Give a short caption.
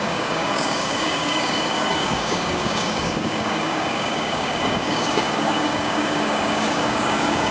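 CP Class 3400 electric multiple unit pulling away and passing close by, its running noise steady and a little louder as it goes past.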